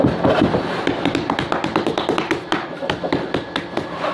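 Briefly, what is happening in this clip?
Hand work on clay roof tiles at a wooden bench.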